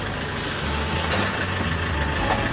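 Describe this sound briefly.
Motorhome engine idling steadily, heard from inside the cab.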